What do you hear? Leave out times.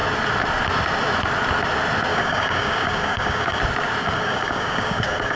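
Bicycle rolling along an asphalt path.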